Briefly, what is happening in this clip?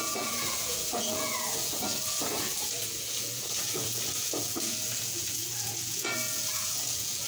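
Matumbo (beef tripe) sizzling as it dry-fries in a pot on a gas burner, with a wooden spoon stirring and knocking against the pot.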